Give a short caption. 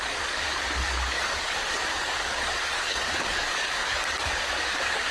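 Small rocky forest stream running, a steady rush of water, with scattered low thumps on the microphone.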